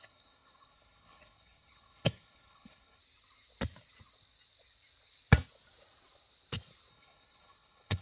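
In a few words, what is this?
hand tool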